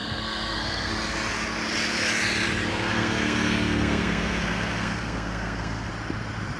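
A car driving past on the road: a steady engine hum and tyre hiss swell to a peak two to four seconds in, then fade away.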